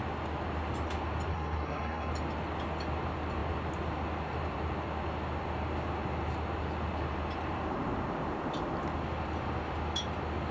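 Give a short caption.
Steady airliner cabin noise in cruise flight: an even rush of air and engine drone, with a few faint clicks of cutlery on the tableware.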